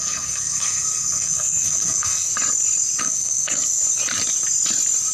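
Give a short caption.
High-pitched insect chorus throughout.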